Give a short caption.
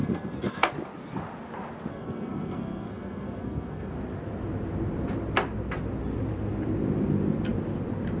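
Sharp clicks and knocks of a column speaker being handled and fitted together on its subwoofer.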